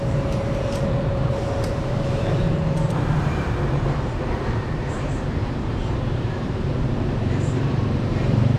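Steady low background rumble with a faint steady whine that stops about three seconds in. A few faint light metallic clicks come from an Allen wrench working the mounting bolts of a bicycle's mechanical disc brake caliper.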